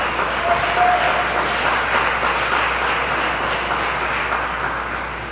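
Congregation applauding, a steady patter of many hands that fades away near the end.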